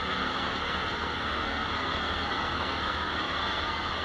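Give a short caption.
Steady rush of wind and road noise from riding along a road at an even speed.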